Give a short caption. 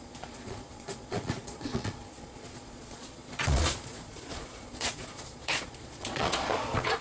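Intermittent clinks and knocks of a metal spoon against a bowl and a plate being handled on a kitchen counter.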